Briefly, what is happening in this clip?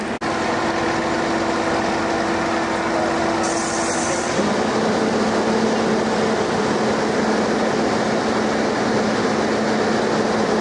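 Fire apparatus diesel engine running steadily at high revs, a loud continuous drone.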